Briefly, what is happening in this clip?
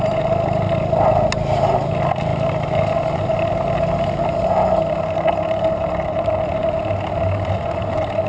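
Muffled wind and road noise on a bicycle-mounted action camera riding on pavement, with a steady hum throughout.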